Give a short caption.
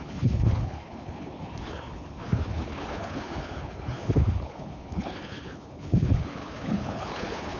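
Shallow seawater lapping and rippling gently at the shoreline.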